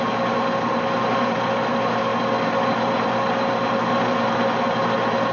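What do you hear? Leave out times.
Monarch engine lathe running under power, turning a steel spindle with a carbide tool taking a cut and breaking chips. The machine's drive gives a steady whine and hum that holds even throughout.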